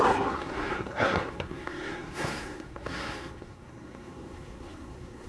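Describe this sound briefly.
A hiker's heavy breaths and rustling close to the microphone.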